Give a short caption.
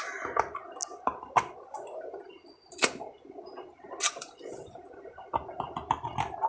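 Close-up eating sounds: wet chewing and lip smacking, broken by several sharp clicks and crunches.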